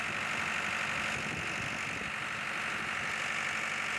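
Engine of a concrete pump running steadily and loudly, with a constant low hum.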